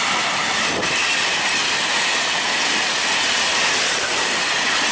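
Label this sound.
freight train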